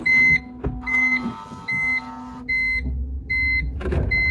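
Car dashboard warning chime beeping with the ignition on: six short, high, even beeps a little under a second apart. A low hum runs under the first two seconds.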